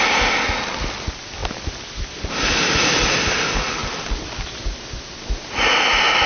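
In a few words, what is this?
breathing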